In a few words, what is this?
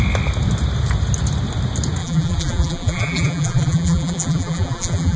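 thunder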